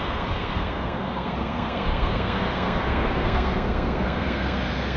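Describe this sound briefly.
Airliner jet engines: first a departing Airbus narrowbody climbing out, a steady rumble with a slowly falling whine.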